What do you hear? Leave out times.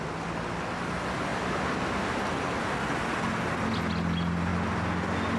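Steady road traffic, cars swelling past one after another.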